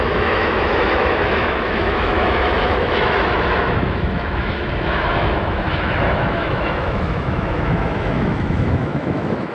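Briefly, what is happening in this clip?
Airbus A350-900's two Rolls-Royce Trent XWB turbofans at take-off thrust during the take-off roll, with a fan whine over the jet noise.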